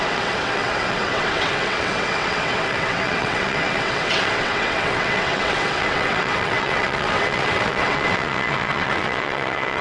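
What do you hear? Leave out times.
Airbus A330-300 jet airliner on its takeoff roll at takeoff thrust.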